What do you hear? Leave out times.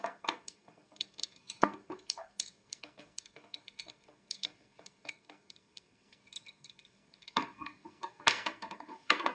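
Cast metal pieces of a Hanayama Cast Marble puzzle clicking, clinking and scraping against each other as they are fitted together and turned by hand. Sharp single clicks alternate with denser stretches of rattling.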